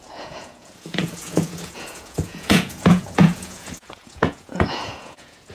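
The snap-on plastic lid of a bokashi compost bucket being fitted and pressed down: a few sharp plastic clicks and knocks from about two and a half seconds in, after some soft rustling.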